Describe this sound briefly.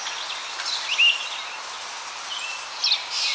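Small birds chirping, many short quick calls scattered and overlapping, over a steady background hiss.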